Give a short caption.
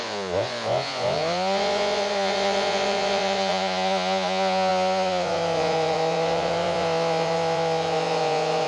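Gas chainsaw revved up and down in quick blips.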